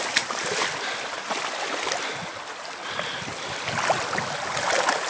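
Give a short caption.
Shallow creek water rushing and splashing, a steady hiss of running water with many small splashes close by.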